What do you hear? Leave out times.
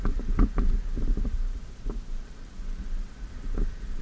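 Ford F-150 pickup driving over soft sand.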